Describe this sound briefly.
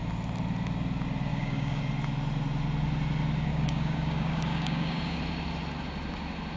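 DB class 218 diesel-hydraulic locomotive's engine working under power as it pulls away.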